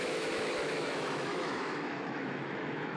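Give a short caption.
A pack of big-block modified race cars with big-block V8 engines, running at race speed on a dirt oval, heard as a loud, continuous engine noise.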